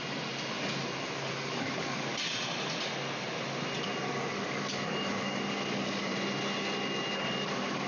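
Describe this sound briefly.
Verville wood shavings bagging machine running.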